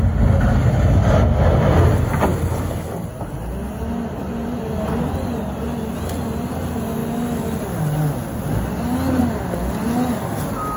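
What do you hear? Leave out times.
Cat 950M wheel loader's diesel engine working.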